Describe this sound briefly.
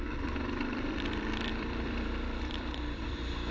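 BMW F 850 GS parallel-twin engine running through winding bends, its revs rising and falling, with wind rumbling on the bike-mounted camera's microphone.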